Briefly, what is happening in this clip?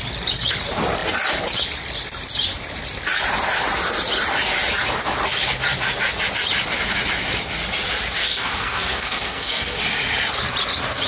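Garden hose water trickling.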